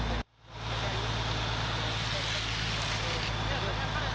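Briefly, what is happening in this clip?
A vehicle engine running steadily with a heavy low rumble under a loud hiss.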